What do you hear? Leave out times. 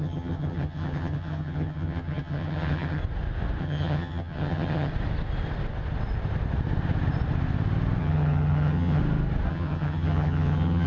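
Kymco Venox 250's V-twin engine running at low speed in slow city traffic, heard from a helmet-mounted camera.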